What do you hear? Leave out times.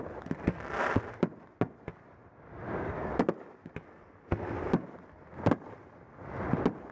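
Fireworks display.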